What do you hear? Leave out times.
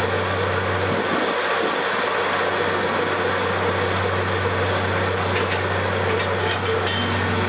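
Borewell drilling rig running steadily, a constant low engine hum under loud grinding noise, with a few scattered knocks.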